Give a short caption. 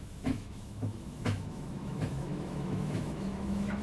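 A whiteboard eraser wiped across a whiteboard, rubbing steadily.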